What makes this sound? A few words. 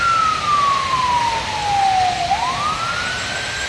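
siren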